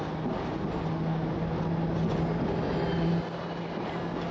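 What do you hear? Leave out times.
Hong Kong double-decker tram running along its rails, heard from on board.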